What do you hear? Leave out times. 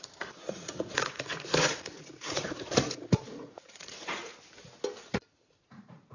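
Cardboard packaging and plastic wrap being handled and pulled from a carton, rustling, scraping and crinkling.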